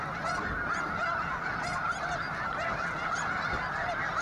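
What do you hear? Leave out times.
A huge flock of snow geese on the water calling all together: a steady chorus of countless overlapping honks.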